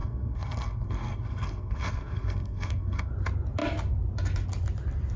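Soft, scratchy rustles and ticks of rice paper being smoothed down over decoupage medium on a curved duck decoy, with one slightly sharper click about four seconds in, over a steady low hum.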